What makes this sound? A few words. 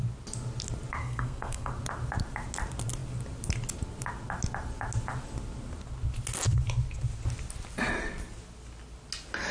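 lipstick applicator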